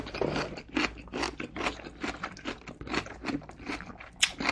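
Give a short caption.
A person eating gochujang-stew ramen close to the microphone: steady wet chewing and smacking clicks, broken by four loud slurps.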